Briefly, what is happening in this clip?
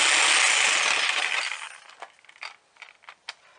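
Corded DeWalt reciprocating saw cutting through marine plywood.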